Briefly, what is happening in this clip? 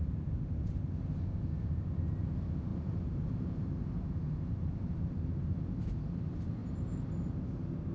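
Steady low rumble of a car's engine and tyres on the road while driving at city speed.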